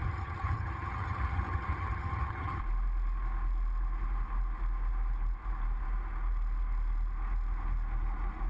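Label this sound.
aircraft engine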